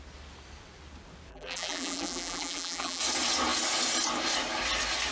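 A hot, freshly tempered steel centre quenched in a bucket of water, hissing and bubbling as the water boils off the steel. The hiss starts about two seconds in and slowly dies away.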